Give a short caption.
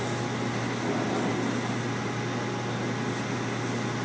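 Electric polishing machine running steadily, its 8-inch hard felt wheel charged with diamond paste and a stone carving held against it: an even motor whir with a low hum and a few thin steady tones.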